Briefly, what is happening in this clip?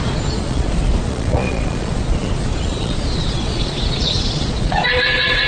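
Llama calls over a steady hiss.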